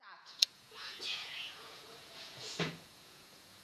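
A brief voice-like sound and a sharp click, soft rustling, then a louder knock a little before three seconds in.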